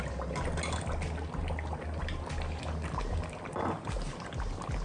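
Raw potato chunks tipped from a bowl into a pot of simmering curry, plopping and splashing into the sauce, with the simmering sauce bubbling underneath. A single louder knock against the pot about three and a half seconds in.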